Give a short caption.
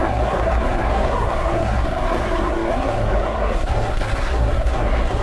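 Scania OmniCity single-deck bus under way, heard inside the saloon: the diesel engine works hard with a steady deep drone, and a whining tone drifts slowly lower. A few faint knocks and rattles come from the body.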